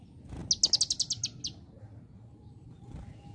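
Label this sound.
sunbird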